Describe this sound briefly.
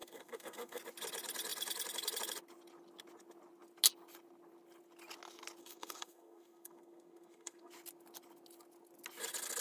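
Rapid back-and-forth rasping strokes of sandpaper, wrapped round a wooden drumstick, shaping a silver piece clamped in a bench vise.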